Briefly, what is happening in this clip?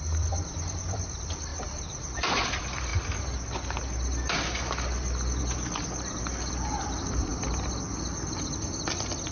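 Crickets chirping steadily.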